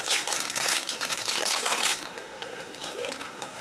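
Foil wrapper of a trading-card pack being crinkled and crumpled in the hands: a dense run of crackles that dies away a little over two seconds in.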